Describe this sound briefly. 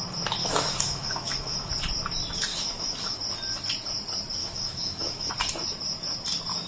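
Eating by hand: chewing, mouth sounds and fingers mixing rice against metal plates, heard as scattered small clicks, over a steady high trill of crickets.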